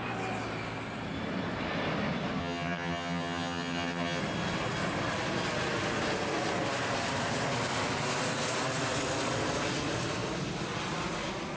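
Twin jet engines of a SpiceJet Boeing 737 on final approach passing low overhead. It is a steady rushing roar that grows louder to a peak a little past the middle and then fades as the plane moves away, with a slowly sweeping, phasing tone.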